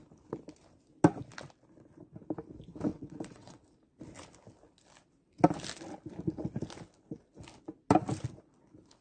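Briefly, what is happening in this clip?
Salad being tossed in a bowl: lettuce leaves rustling and crunching, with irregular sharp clicks and knocks of the utensils against the bowl. A faint steady hum runs underneath.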